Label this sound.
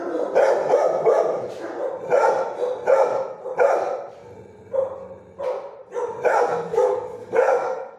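dog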